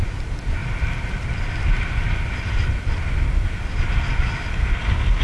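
Wind buffeting an action camera's microphone: a steady, gusty low rumble with a thin hiss above it.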